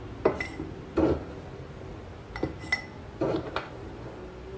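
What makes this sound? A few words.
glue granules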